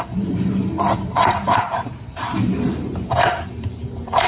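Kitchen knife chopping a peeled russet potato into cubes on a plastic cutting board: about four sharp knocks of the blade striking the board, spaced irregularly.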